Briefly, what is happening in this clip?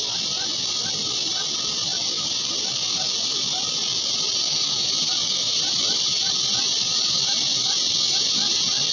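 A steady, high-pitched hiss that holds at an even level without a break.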